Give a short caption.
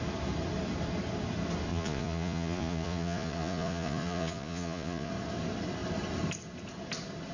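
Dry abrasive blast cabinet running: a steady rush and hiss of compressed air and blast media being sprayed at taped-up steel brake pipes and rubber hoses to strip paint and rust.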